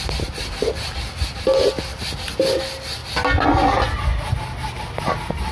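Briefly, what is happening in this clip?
Scuffing, rubbing and scattered light knocks as someone moves about and handles a large aluminium cooking pot.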